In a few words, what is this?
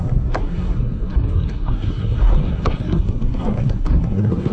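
trolling motor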